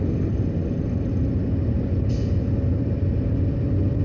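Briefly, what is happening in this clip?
RM-2 air-conditioned coach running on the road: a steady low engine hum with road noise.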